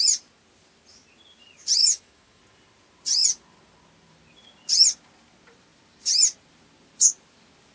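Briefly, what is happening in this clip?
Caged male sunbird (sogok ontong) calling.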